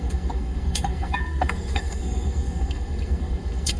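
Wooden chopsticks tinking lightly against a stainless steel lunch tin, with a few short clicks, over a steady low hum in the truck cab.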